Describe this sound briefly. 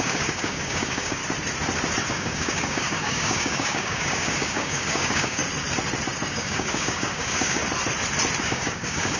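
Covered freight wagons of a long Indian Railways goods train rolling past at high speed on the adjacent track: a steady, loud rolling noise of wheels on rail with a continuous fine clatter.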